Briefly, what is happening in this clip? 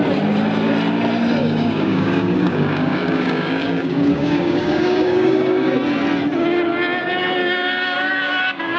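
Autocross Spezial-Cross buggies with engines over 1800 cc racing on a dirt track, their engines repeatedly revving up and dropping away as they accelerate and shift through the corners.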